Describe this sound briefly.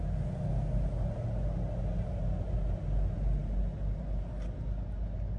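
A steady low rumble.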